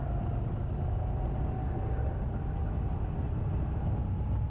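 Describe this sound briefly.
Two-seater go-kart driving on a track, heard from on board. A heavy, steady wind rush on the microphone runs under the kart's motor, whose pitch rises and falls gently with speed.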